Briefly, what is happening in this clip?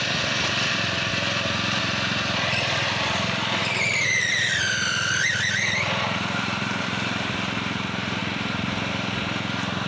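Greaves Cotton engine of a self-propelled walk-behind reaper running steadily under load while the machine cuts standing wheat.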